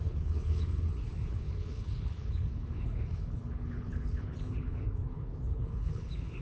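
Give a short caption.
Distant electric RC airplane's motor and propeller humming as it flies overhead, over a steady low rumble. Faint high chirps come through now and then.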